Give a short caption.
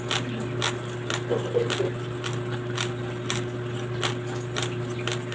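Raw white rice grains crunched between the teeth, chewed with the mouth closed close to the microphone.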